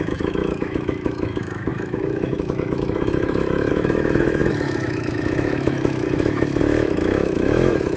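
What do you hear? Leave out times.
Enduro motorcycle engine running under load over rough ground, the revs rising and falling again and again, with steady clattering and knocking from the bike.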